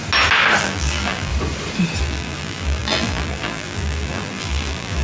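Metal kitchen utensils and cookware clinking: a sharp ringing clink about half a second in, another midway, and a fainter one near the end.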